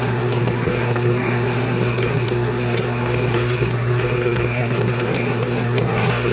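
Steady low electrical hum of room tone, with faint scattered light clicks.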